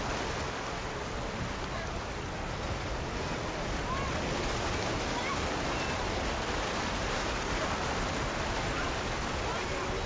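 Ocean waves breaking and washing over shoreline rocks, the surf swelling louder about halfway through.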